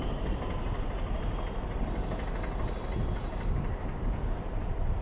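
Passenger train coaches rolling past on the adjacent track: a steady rumble of wheels on rail, with many small clicks and knocks running through it.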